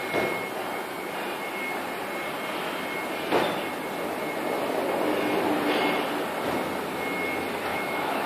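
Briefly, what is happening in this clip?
Steady background traffic noise.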